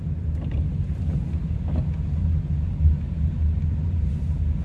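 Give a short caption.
Steady low rumble of a car in motion, heard from inside the cabin: tyre and road noise with engine drone.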